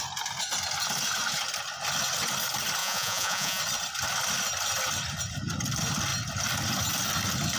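Tractor engine running while its rotary tiller churns the soil, a dense mechanical clatter over the engine's low, steady running, the engine growing stronger about halfway through.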